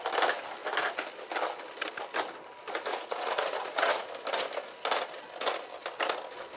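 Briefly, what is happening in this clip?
Radio-controlled Hymer motorhome model driving over stone paving.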